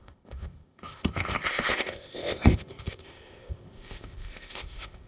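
Camera handling noise as the camera is picked up and repositioned on a cluttered workbench: a stretch of scraping and knocking, then a faint steady hum.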